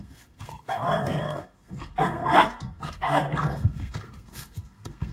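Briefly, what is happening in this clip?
Bulldog growling and barking in about four short bursts.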